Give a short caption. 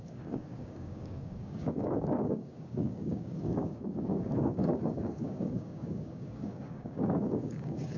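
Strong gusty wind buffeting the microphone, a rumbling noise that swells and eases in gusts.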